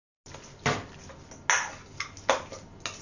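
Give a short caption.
Pomelo salad being tossed by hand in a stainless steel mixing bowl.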